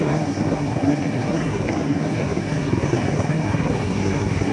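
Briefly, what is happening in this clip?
Jet boat engine running with a steady drone, with wind buffeting the microphone.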